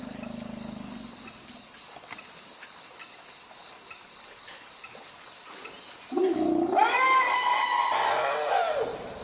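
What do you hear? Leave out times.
Forest elephants calling.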